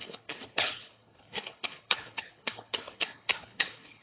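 A deck of tarot cards shuffled by hand: an irregular run of sharp little clicks and flicks, several a second.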